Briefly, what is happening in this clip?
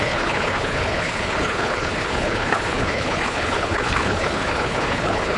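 Steady rush of flowing river water, an even hiss that holds at one level throughout.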